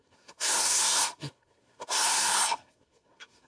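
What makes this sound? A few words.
hand tool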